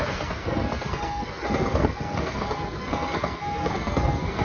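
Class 375 Electrostar electric multiple unit running past close by, a steady rumble and hiss of wheels on rail with faint ticking from the rail joints. A level-crossing warning alarm beeps over it about twice a second.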